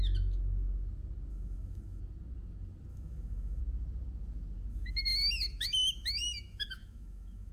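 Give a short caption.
Baby monkey giving high-pitched squeaky calls.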